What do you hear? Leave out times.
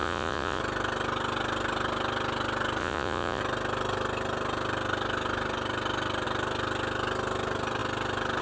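Outrigger motorboat's (bangka's) inboard engine running steadily under way, with the rush of sea water along the hull.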